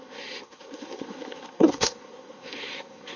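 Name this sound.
tool on fabric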